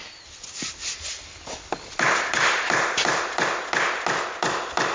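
Regular sharp metal clicks, about three a second, starting about two seconds in, from a hand tool being worked on a main bearing cap as it is fitted over the crankshaft in the engine's crankcase.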